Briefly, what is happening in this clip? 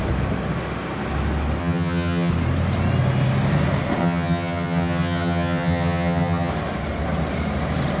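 Heavy diesel trucks and cars passing on a busy road, with engines running and tyre noise.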